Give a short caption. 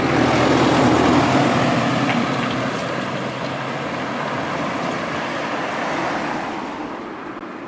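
Road traffic passing at a level crossing: two vehicle pass-bys.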